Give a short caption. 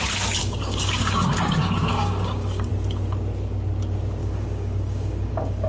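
Tea poured from a mug into a stainless steel sink.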